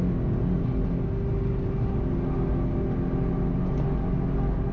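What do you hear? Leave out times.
Volkswagen Golf GTI TCR's turbocharged four-cylinder engine, heard from inside the cabin, running hard at high revs under steady acceleration, over constant road noise. Its note climbs slowly.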